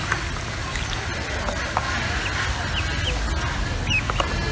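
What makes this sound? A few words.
duckling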